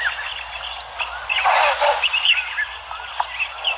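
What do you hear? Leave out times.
Many wild birds chirping and calling, short and sliding calls overlapping all through, over a steady outdoor hiss.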